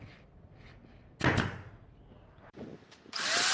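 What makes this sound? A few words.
power tool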